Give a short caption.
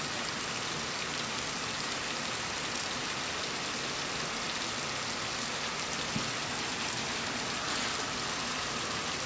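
Heavy rain falling steadily: a dense, even hiss of many drops.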